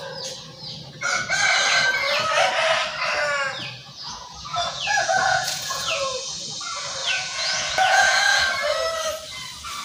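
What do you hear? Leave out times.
Chickens clucking and a rooster crowing, mixed with higher bird chirps.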